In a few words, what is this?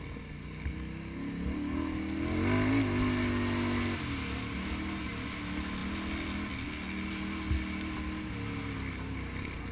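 ATV engine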